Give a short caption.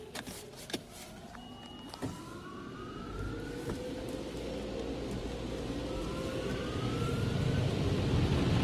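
Car wash blower dryers starting up: several motors spin up with rising whines.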